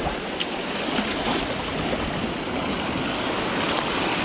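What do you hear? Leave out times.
Sea water surging and foaming over and between reef rocks in a strong running tide.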